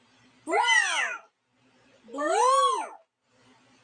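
A child's voice saying two colour names in turn, brown and then blue, each word high-pitched and rising then falling, put through an editing effect that makes the words hard to make out.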